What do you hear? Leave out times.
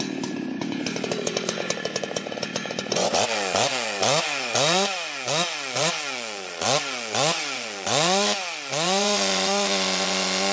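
Husqvarna 61 two-stroke chainsaw with a 24-inch bar and chain, revved up to a high held note.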